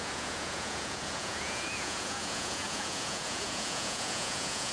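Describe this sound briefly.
Upper Düden Waterfall's water pouring over the rock ledges in a loud, steady rush.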